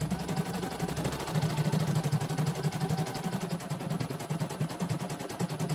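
CNY portable computerized embroidery machine stitching a design, a rapid, even clatter of needle strokes as the hoop carriage shifts. This is a test run after servicing, with a new motor fitted.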